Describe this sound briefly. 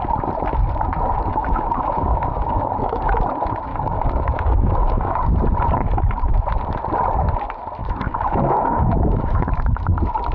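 Muffled underwater gurgling and irregular low rumbling from a camera held under the surface while snorkeling, over a steady hum.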